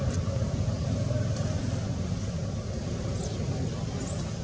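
Steady low outdoor rumble with a few faint, short high chirps over it.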